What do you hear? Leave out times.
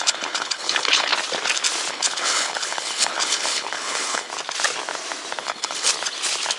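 Footsteps on railway track ballast and sleepers: an irregular run of short gravelly steps, some louder than others.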